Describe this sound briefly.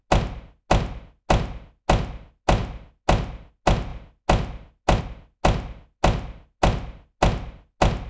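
Car door slamming shut with a solid thunk.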